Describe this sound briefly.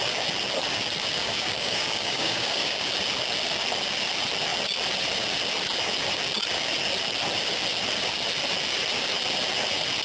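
Steady, even background hiss.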